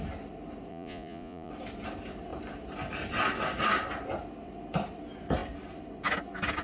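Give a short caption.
Kitchen knife working raw fish fillets on a wooden cutting board.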